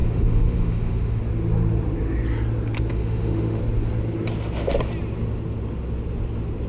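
A steady low mechanical hum like a running motor, with a few sharp clicks scattered through it.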